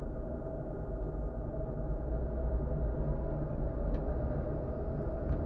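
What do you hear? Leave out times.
Tatra KT4D tram running along the track, heard from the driver's cab: a steady low rumble of wheels on rails with a constant whine over it and a few faint clicks.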